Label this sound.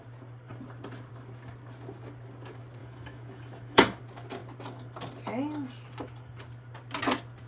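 die-cutting machine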